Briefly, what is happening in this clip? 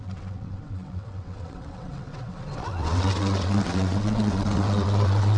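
Battery-powered lawn mower running with a steady hum as it is pushed through long, dry grass.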